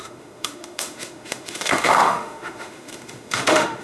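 Steel drill bits handled in a hammer drill's moulded plastic carry case: a few light clicks, then louder scraping rattles about two seconds in and again near the end.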